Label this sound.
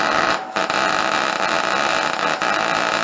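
welder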